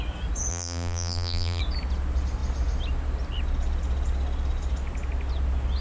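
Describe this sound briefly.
Small birds chirping and calling in short notes.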